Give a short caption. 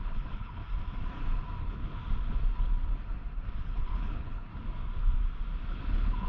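Wind rushing over the microphone with the rasp of a snowboard sliding and carving over groomed snow: a steady, fluctuating rush with a deep rumble and a thin steady whistle above it.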